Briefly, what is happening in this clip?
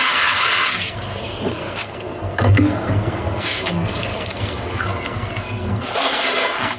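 Running water splashing into a stainless-steel bowl of washed metal clarinet keys.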